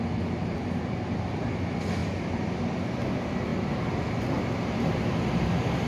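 Virginia Railway Express commuter train pulling out, its passenger coaches rolling past with a steady rumble of wheels on the rails, slowly growing louder.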